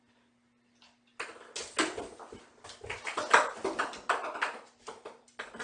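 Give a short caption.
A soft ball-shaped cat bed being rolled and knocked about on a laminate floor by a kitten scrambling inside it.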